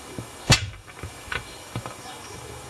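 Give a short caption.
Kitchen utensils knocking during food preparation.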